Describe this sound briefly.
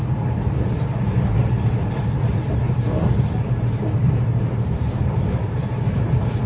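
Cabin noise inside a Kawasaki–Nippon Sharyo C751B metro train running at speed: a steady low rumble of wheels on rail, with a faint steady whine above it.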